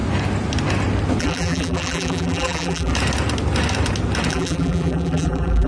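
Bharat full-shuttle sewing machine stitching cloth: a run of rapid clicking from the needle and shuttle mechanism that starts about half a second in and stops near the end, over a steady low hum. The machine is sewing without skipping stitches after its repair.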